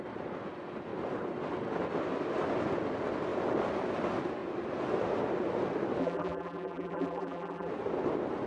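Jet engine noise from a Boeing 767-400ER moving along the runway, heard as a steady rumble, with wind buffeting the microphone.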